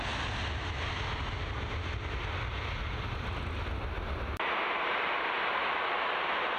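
Boeing 737 jet engines at takeoff power, a heavy, steady low rumble as the airliner rolls down the runway. A little over four and a half seconds in, the sound changes abruptly to the engine noise of a second 737 facing the camera: a hissing jet sound without the deep rumble.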